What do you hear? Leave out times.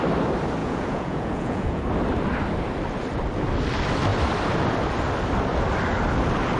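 Ocean surf washing and breaking in shallow water close by, with wind buffeting the microphone.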